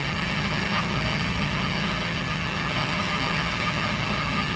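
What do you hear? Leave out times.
ATV engine running as the quad rides a muddy trail through water holes, its pitch and strength rising and falling with the throttle.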